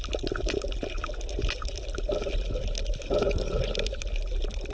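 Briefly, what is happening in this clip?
Underwater water sound: irregular bubbling and gurgling with many scattered faint clicks.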